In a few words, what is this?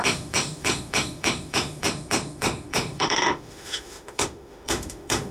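hammer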